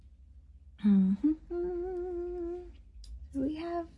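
A woman humming to herself with her mouth closed: a short low note sliding up, then one steady held note for about a second, and another short rising note near the end.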